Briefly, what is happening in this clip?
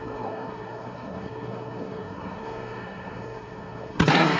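Aerial firework shells bursting.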